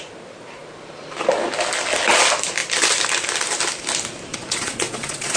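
Crinkling and rustling of clear plastic sleeves on a handful of individually bagged pens being picked up and handled, starting about a second in, with many small crackles.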